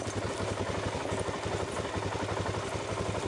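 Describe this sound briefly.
A dirt bike's engine gives a few short bursts.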